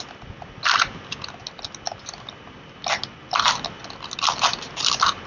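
A 2x2 Rubik's cube being turned quickly during a speedsolve: bursts of plastic clicking and clacking as its layers snap round, in several quick flurries.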